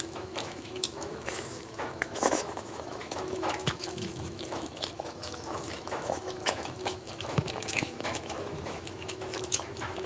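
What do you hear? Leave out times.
Close-miked sounds of a person eating chicken curry and rice by hand: chewing and wet mouth sounds, with many short, irregular clicks.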